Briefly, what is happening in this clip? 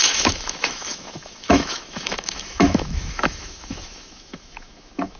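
Scattered knocks and clatters of hand demolition on an old stone-and-timber building, with timbers, nails and stones being worked loose.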